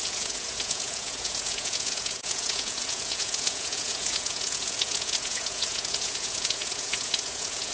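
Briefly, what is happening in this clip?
Steady rain: a dense, even hiss of falling drops with many small distinct drop ticks, unchanging throughout.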